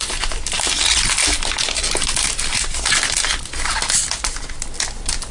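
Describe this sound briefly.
Wrapper of a 2022 Topps Gypsy Queen baseball card pack crinkling and tearing as gloved hands rip it open.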